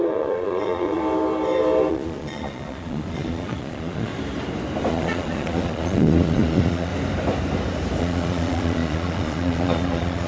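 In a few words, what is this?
train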